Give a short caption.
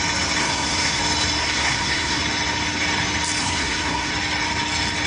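Band saw running steadily, its blade cutting a small square notch into a wooden block.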